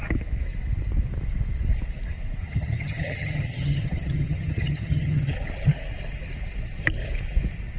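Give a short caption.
Muffled underwater noise from an action camera held just below the surface: a steady low rumble of moving water with scattered clicks and bubble pops.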